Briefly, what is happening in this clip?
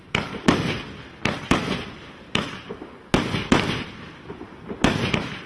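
A 64-shot firework cake firing in rapid succession.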